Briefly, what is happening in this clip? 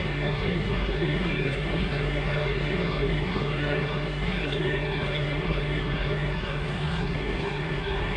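John Deere 2032R compact tractor's diesel engine running steadily, a constant drone with little change in pitch or level.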